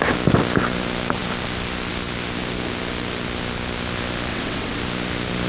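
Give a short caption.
Steady electrical hum over hiss.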